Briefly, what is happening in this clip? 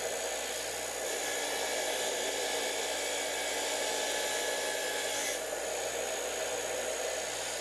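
Bench grinder running with a wire wheel while a trolling motor's armature is pressed against it, wire-brushing rust off the armature's laminated iron core.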